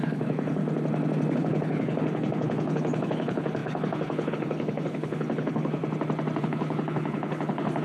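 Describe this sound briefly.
A steady, rapidly chopping machine drone with a low hum.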